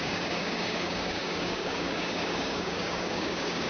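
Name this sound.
stream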